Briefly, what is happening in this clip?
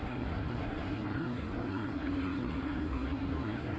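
Beta RR 125 LC enduro motorcycle's single-cylinder engine running at steady revs.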